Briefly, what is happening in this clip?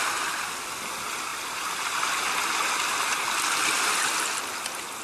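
Ocean surf: waves breaking and washing back.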